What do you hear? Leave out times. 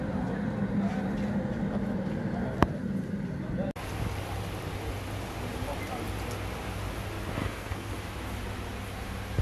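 Street ambience.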